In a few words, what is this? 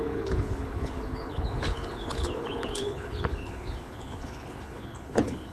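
ambient noise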